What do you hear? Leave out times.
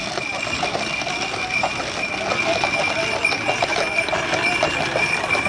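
Draft horses' hooves clip-clopping irregularly on a paved lane as they pull horse-drawn tram carriages.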